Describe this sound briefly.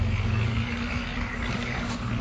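Small electric concrete mixer running with a steady hum from its motor and drum drive. Gravel is being shoveled into the turning drum, with the scrape of the shovel in the gravel pile and the aggregate tumbling inside.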